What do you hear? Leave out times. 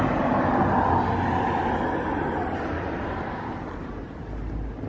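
A road vehicle passing by.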